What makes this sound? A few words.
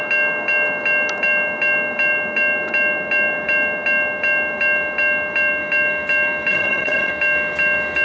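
freight train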